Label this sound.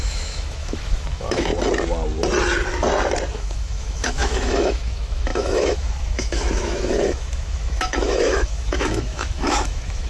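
stirring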